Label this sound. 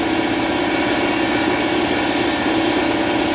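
safety valve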